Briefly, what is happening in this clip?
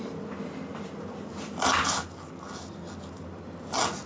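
Kitchen knife slicing through an onion onto a cutting board.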